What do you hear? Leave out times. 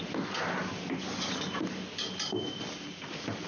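Footsteps climbing the stairs of a double-decker bus: an uneven run of knocks and thuds on the steps and fittings, over the steady hum of the bus's idling engine.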